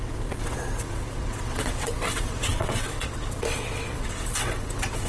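Scattered light clicks and taps of resistor leads and fingertips against a bare printed circuit board as resistors are pushed into their holes and the board is picked up and handled, over a faint steady low hum.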